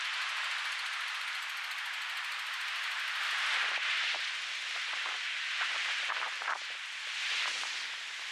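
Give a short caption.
Wind blowing through pine trees and scrub, a steady hiss of needles and branches rustling that swells and eases in gusts, with many small crackles and ticks.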